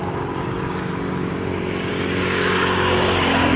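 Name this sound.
engine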